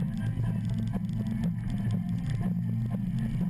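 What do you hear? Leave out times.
Harley-Davidson V-twin engine running steadily as the motorcycle creeps through slow traffic, heard up close from the bike.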